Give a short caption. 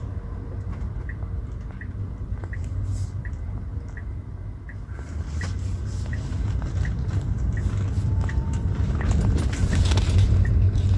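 Low, steady rumble of a car driving, heard from inside the cabin: engine and road noise.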